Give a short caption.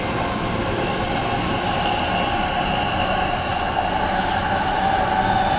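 Sky-blue-striped JR E233-series electric commuter train running past on the tracks.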